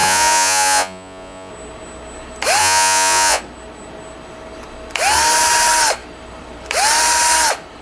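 Electric drill with a small 2.4 mm bit running in four short bursts of about a second each, every one spinning up, holding speed and winding down, as it drills pilot holes through 3D-printed plastic.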